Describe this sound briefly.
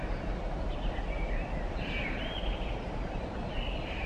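Birds chirping.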